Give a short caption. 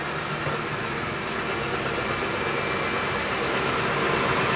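Ecovacs Deebot T9 robot vacuum running, its suction fan and brushes sweeping up scraps of paper on a hard floor with a steady whir that grows steadily louder.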